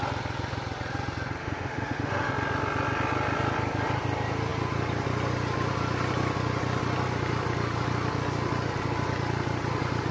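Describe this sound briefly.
A vehicle engine running steadily while travelling along a road.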